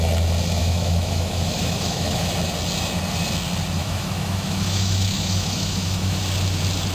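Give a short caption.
Aircraft engines running loud and steady as a plane moves on the runway.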